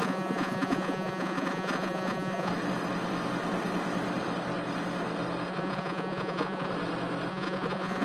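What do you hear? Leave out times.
Metal lathe running with a steady motor and gear whine while a cutting tool turns the lead screw blank.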